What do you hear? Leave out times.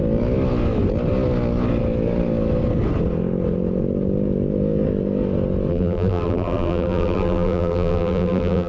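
Yamaha WR250F's 250 cc four-stroke single-cylinder engine running as the dirt bike is ridden, its revs rising and falling with the throttle.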